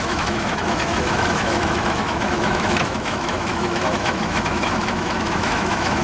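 Boat's outboard motors running steadily.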